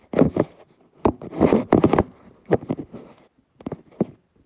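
A run of irregular knocks and scrapes from a phone being handled and set up on a wooden workbench, close to its microphone. The densest cluster comes about one and a half seconds in, followed by a few lighter taps.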